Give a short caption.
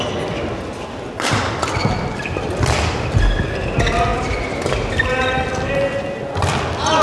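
Badminton rally: rackets striking a shuttlecock with short sharp cracks, about half a dozen hits at irregular intervals.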